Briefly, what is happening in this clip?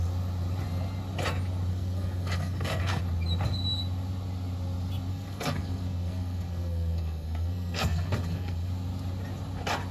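A Komatsu PC210-8 excavator's diesel engine runs steadily under digging load.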